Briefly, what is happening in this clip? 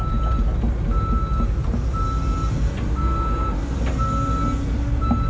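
A 2022 Caterpillar 317 excavator running.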